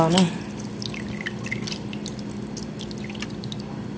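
Hand stirring and scooping soaked purple rice in a bowl of water: water and wet grains dripping and splashing back into the bowl as a run of many small, irregular drips.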